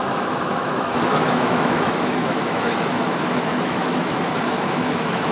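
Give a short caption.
Steady rushing noise of air and air conditioning inside a Boeing 737-800 flight deck in flight, with a faint low hum.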